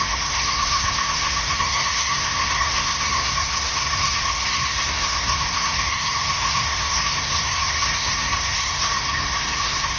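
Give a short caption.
Paint spray gun spraying roof topcoat.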